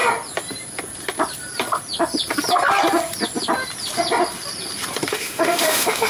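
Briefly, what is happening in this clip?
A flock of chickens, hens and roosters, clucking as they feed, with many short sharp taps in between.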